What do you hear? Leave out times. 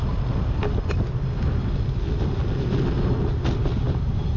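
Steady wind rumble on the microphone of a camera riding along on a bicycle, over the noise of city street traffic, with a few sharp clicks and knocks scattered through.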